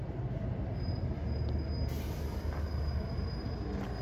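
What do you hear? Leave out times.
Scania V8 truck engine running low and steady as the tractor-trailer rolls slowly closer, getting a little louder.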